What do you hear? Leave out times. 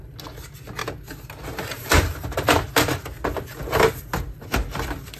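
Hard plastic clicks, snaps and knocks as a Canon PIXMA TS5160 printer's power supply unit is pried loose and lifted out of its bay in the printer's plastic chassis. The clicks come irregularly.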